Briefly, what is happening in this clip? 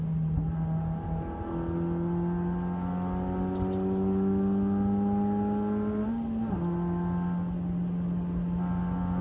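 Honda Fit RS's 1.5-litre four-cylinder engine heard from inside the cabin under hard acceleration on track.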